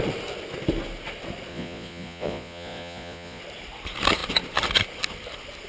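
Scuffing, rustling and short knocks of a caver's body, clothing and gear moving against rock in a tight cave passage, mixed with camera handling noise. A quicker cluster of scrapes and clicks comes about four and a half seconds in, and the sound stops abruptly just before the end.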